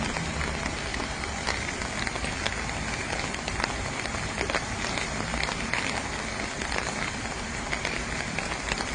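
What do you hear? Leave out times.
Steady rain falling on a lake surface: an even hiss made of many small drop ticks.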